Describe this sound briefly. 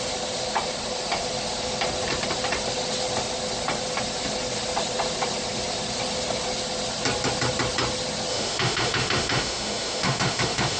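Cooking utensil tapping and scraping against a frying pan as ground beef is stirred and broken up to brown.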